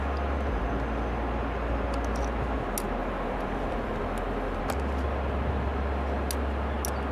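Steady rushing outdoor noise with a low rumble, broken by a few sharp clicks.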